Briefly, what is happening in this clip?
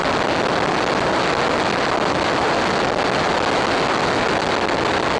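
Steady, loud rushing noise throughout.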